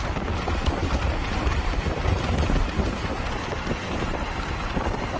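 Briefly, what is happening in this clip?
Car driving at speed: a steady rush of wind buffeting the microphone over road noise.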